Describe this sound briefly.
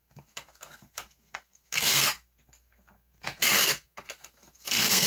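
A blade scraping cured epoxy sealer on the plywood inside a model boat hull, in a series of short rasping strokes in bursts with pauses. The sealer's surface is rough and fuzzy, and the scraping is taking that fuzziness off.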